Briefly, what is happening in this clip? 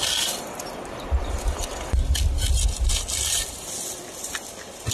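Dry straw rustling and crackling in short, scattered bursts as it is pulled and gathered by hand, with a few soft thumps.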